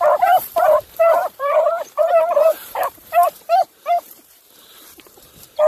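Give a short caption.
Beagle hound baying in quick repeated barks, a run of about a dozen, a short pause.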